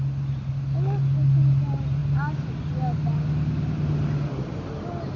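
A steady low engine hum that stops about three-quarters of the way through, with a few bird chirps over it.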